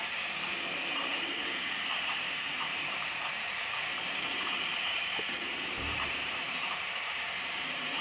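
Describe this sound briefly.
Motor-driven twin-turntable drawing machine running: its turntables and pen linkage whir and rattle steadily.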